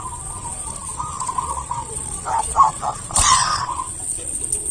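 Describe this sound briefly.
Zebra dove (perkutut) cooing: phrases of quick pulsed coo notes, with a big, thick, resounding voice.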